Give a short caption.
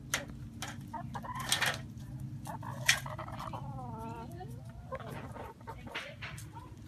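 Hens clucking as they feed.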